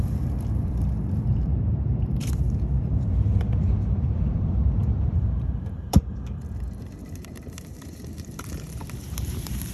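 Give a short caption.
Shrimp sizzling in a frying pan on a portable camp stove.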